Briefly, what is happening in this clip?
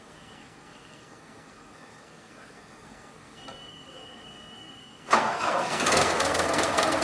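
John Deere 5525's turbocharged diesel engine on a cold start. A high beep sounds on and off with the key on.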